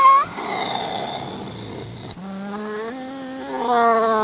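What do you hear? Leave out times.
Young raccoon dog caught in a cage trap, giving long drawn-out whining calls.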